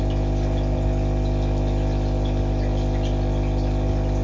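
Aquarium pump running: a steady hum with water trickling and faint drips.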